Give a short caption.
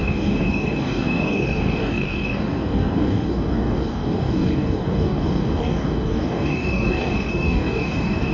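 New York City subway train moving through the station: a heavy steady rumble of the cars with long high-pitched wheel squeal.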